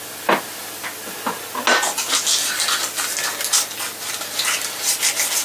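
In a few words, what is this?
dish greasing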